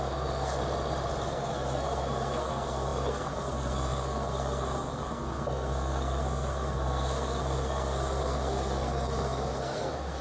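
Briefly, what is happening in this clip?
Excavator's diesel engine running steadily during a building demolition, with a few sharp impacts of breaking material.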